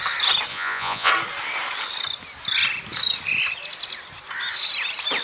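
Birds chirping and calling, many short gliding notes at scattered moments.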